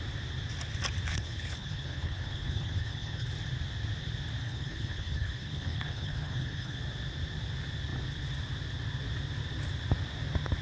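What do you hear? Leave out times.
Insects droning steadily in the forest in two high, even tones, over a low rumble.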